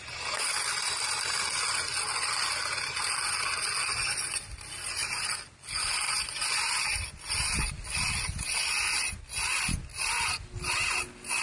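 Corded electric drill boring into a concrete column: a steady run of about five seconds, then a short pause and a string of short bursts as the drill stops and starts.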